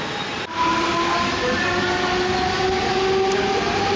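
Suburban electric train running with a whine of several tones that slowly rises in pitch, heard over rumbling train noise. It starts after an abrupt cut about a second in.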